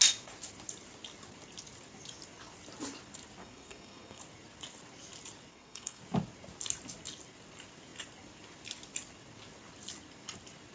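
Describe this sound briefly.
A person eating rice and curry with their fingers, heard close up through a clip-on microphone: soft chewing and wet mouth smacks, with fingers squishing rice into gravy on a metal plate. These come as irregular small clicks.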